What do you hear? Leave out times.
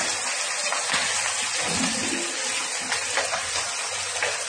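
Green chillies, curry leaves and garlic frying in hot oil in a pan: a steady sizzling hiss with scattered sharp pops and crackles.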